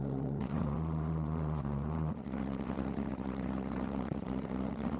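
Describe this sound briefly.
Pulsejet engine on a ski sled running with a loud, steady drone as the sled slides across snow; the pitch and tone of the drone shift abruptly several times.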